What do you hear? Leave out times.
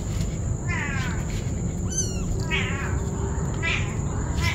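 A kitten mewing again and again.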